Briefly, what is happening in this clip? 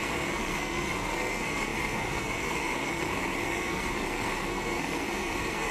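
F/A-18 fighter jet engines run up to full power for a catapult launch.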